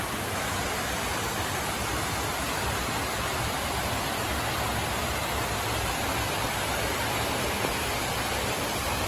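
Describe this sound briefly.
Steady rush of water from a fast-flowing mountain stream, an even hiss with no breaks.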